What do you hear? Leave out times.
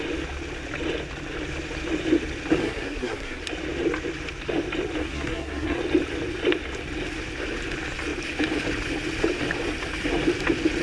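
Steady rush and hiss of water streaming along the hull and wake of a small sloop sailing fast.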